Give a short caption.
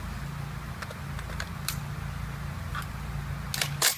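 Sharp metallic clicks of a Saiga-12 shotgun and its detachable magazine being loaded and readied.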